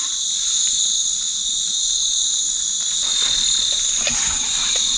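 Night insect chorus: a steady, high-pitched, unbroken trilling, with a few faint clicks in the second half.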